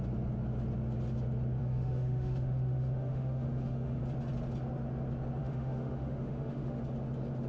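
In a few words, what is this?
bus engine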